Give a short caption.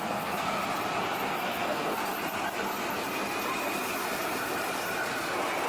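Leopard 2 main battle tanks' V12 diesel engines idling steadily.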